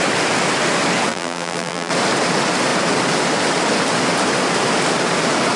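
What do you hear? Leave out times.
Mountain stream rushing over rocks: a steady, even wash of flowing water.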